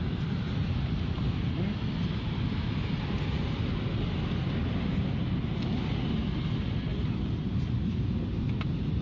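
Motorcycle engines running in a convoy, under steady heavy wind noise on the microphone.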